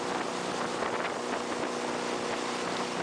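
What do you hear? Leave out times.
Tow boat's engine running steadily at speed, a constant hum under the rush of churning water from the boat's wake and wind on the microphone.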